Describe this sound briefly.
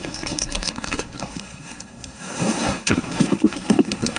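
Hands and winter clothing handling an ice-fishing rod and line: rustling.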